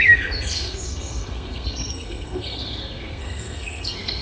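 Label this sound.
canary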